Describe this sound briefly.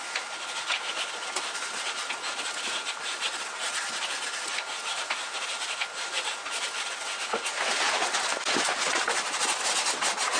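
A brush rubbing in repeated strokes over a bare wooden chair seat, spreading black finish.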